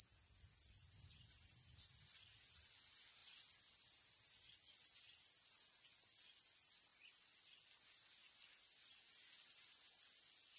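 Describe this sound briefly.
Insects buzzing steadily in one high, unbroken drone.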